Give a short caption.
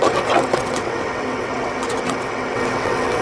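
A handful of sharp clicks and light knocks as SAS cables and plastic parts are handled inside an open Dell PowerEdge R710 server chassis, over a steady hum.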